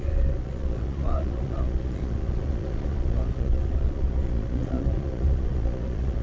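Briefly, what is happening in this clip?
Steady low rumble of an Amtrak passenger train running at speed, heard from inside the coach.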